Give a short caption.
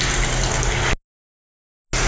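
Wheat puri deep-frying in hot oil in a steel kadai: a steady sizzle, with a few brief clicks along the way.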